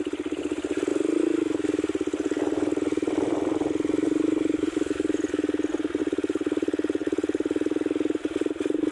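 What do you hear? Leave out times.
Motorcycle engine running steadily while riding, its note swelling slightly a few times.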